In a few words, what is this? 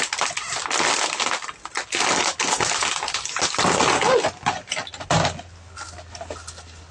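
snack wrapper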